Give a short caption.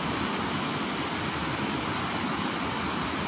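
River water rushing steadily over rocky rapids.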